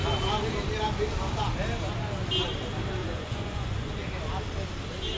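Busy street-side eatery ambience: background chatter of many voices over a steady rumble of road traffic, with a few short high-pitched sounds around the middle and near the end.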